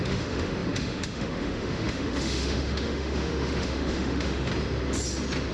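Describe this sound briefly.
Train rolling along the track, heard from a caboose: a steady rumble of wheels on rail with light clicking.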